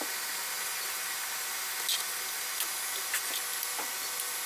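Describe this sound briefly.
Scattered light clicks and knocks of a 3D-printed chuck fixture and its T-nuts being worked into the aluminium T-slot table of a 3040 CNC router, sliding in with a little difficulty.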